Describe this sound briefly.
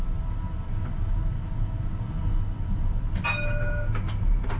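CAF Urbos 100 tram running, heard from the driver's cab.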